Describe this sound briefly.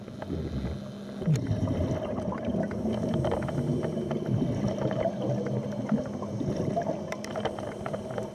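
Underwater sound of scuba breathing through a regulator.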